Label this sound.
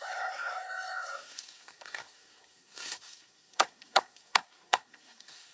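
knife chopping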